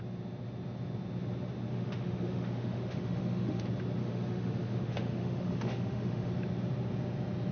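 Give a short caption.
Steady low mechanical hum, like a fan or appliance running, with a few faint ticks.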